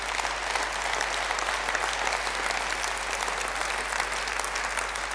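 Audience applauding in a large hall: many hands clapping in a dense, steady patter.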